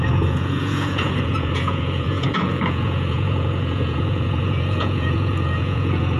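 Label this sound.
backhoe loader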